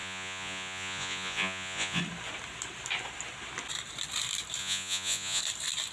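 A plastic sachet of oyster sauce being squeezed over a pot of broth, with a few scattered clicks and then, from about three and a half seconds in, a fast run of crisp crinkling ticks.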